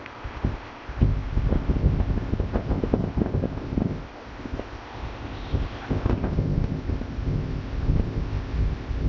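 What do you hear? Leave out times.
Wind buffeting the camera's microphone in gusts, a heavy low rumble that eases briefly a couple of times.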